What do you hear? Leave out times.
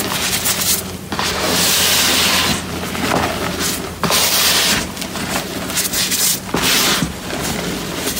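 Hands squeezing, crumbling and sifting powdered gym chalk: soft crunching and hissing swishes of powder pouring through the fingers, in irregular handfuls with a few louder swishes.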